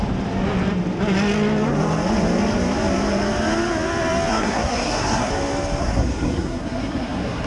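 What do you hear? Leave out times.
Mod Lite dirt track race car's engine, heard from inside the cockpit.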